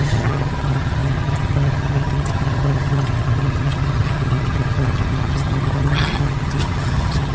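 A small engine running steadily at one speed: a low hum with a fast, even pulse.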